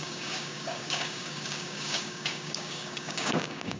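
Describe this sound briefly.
Classroom room tone with a steady low hum and faint rustling.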